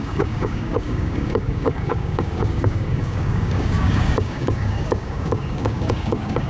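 Cleaver chopping grilled pig head on a thick round chopping block: quick, even strikes about four to five a second, stopping for over a second near the middle, then starting again.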